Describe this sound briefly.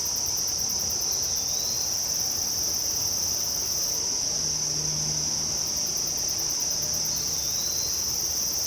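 Outdoor insect chorus: a continuous high-pitched trill that holds steady throughout, with a fainter, higher buzzing that comes and goes.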